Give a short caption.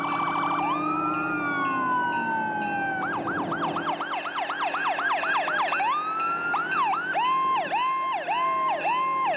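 Several fire truck sirens sounding at once, slow rising and falling wails changing to rapid yelps and back, over a steady low drone.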